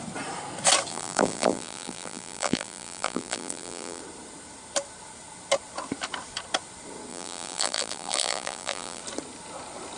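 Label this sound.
shotgun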